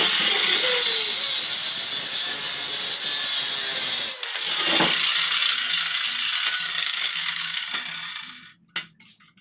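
Handheld electric circular saw running and cutting wooden board, with a brief break about four seconds in before it runs again, then winding down and stopping near the end. A few sharp clicks follow.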